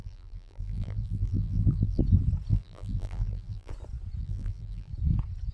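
Wind buffeting the microphone: an uneven low rumble that swells and drops in gusts, loudest about one and a half seconds in.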